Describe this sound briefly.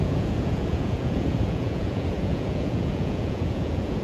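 Ocean surf breaking and washing in over a sandy beach, a steady wash of noise.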